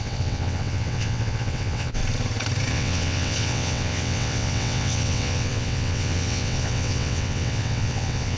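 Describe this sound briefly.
An ATV engine running at a fairly steady speed as the quad rides along a dirt trail.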